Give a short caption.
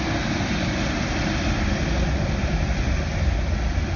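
Boeing 777's turbofan engines running at taxi power as the jet rolls slowly past: a steady jet whine over a rumble.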